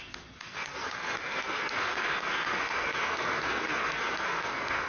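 Audience applauding: a few loud, separate claps close by at first, then the clapping of many hands builds to a steady, dense applause and begins to thin out near the end.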